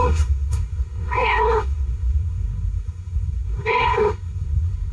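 Domestic cat meowing three times, a short call roughly every two seconds, each rising and then falling in pitch.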